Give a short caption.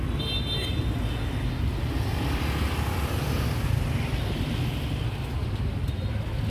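Street traffic running steadily, a dense low rumble of passing road vehicles.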